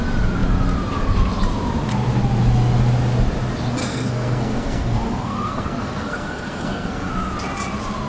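A wailing emergency-vehicle siren, slowly rising and falling in pitch twice, over a low steady hum.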